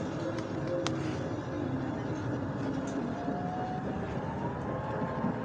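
Tram running on its rails, heard from inside the car: a steady rumble of wheels and running gear, with a faint whine that rises in pitch about halfway through.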